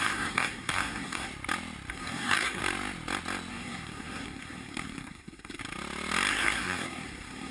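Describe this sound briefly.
Sport ATV engine revving up and dropping back again and again as the throttle is worked through the trail's turns, with many sharp knocks and rattles from the rough ground.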